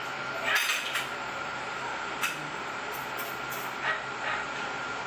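Spoon and fork clinking a few times on a ceramic plate, over the steady hiss and thin whine of an air conditioner.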